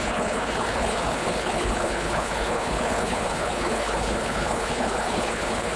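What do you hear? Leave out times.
Truck engine running steadily and loud, with an even hiss over it.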